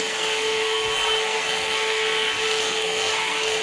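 PerySmith Kaden Pro K2 cordless stick vacuum running steadily on its motorised floor head, a constant whine over a rush of air.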